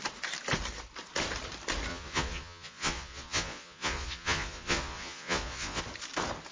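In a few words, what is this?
crunching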